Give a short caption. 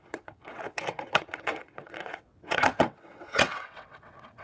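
Fingerboard tricks on a tabletop: sharp clacks as the small deck and trucks pop and land on the table and a stacked-board ledge, with short stretches of the wheels rolling and the trucks scraping in between.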